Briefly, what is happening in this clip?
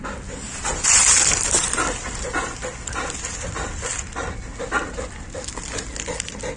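Galgos (Spanish greyhounds) panting in a steady rhythm, out of breath after running.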